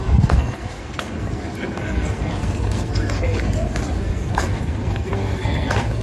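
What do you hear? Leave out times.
Outdoor street ambience: people talking in the background and footsteps over a steady low rumble.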